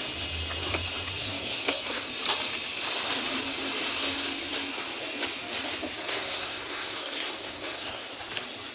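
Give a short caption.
Insects trilling steadily at a high pitch.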